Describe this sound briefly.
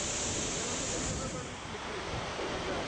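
Steady rush of a waterfall and the white-water stream running among the boulders below it.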